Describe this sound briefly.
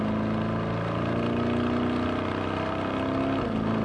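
Lamborghini Urus twin-turbo V8 engine revving and accelerating hard through the gears, its pitch climbing and falling back with each upshift. It opens with a sudden loud burst.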